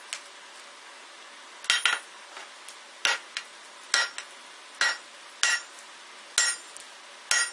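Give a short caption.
Hand hammer striking red-hot jackhammer-bit steel on an anvil.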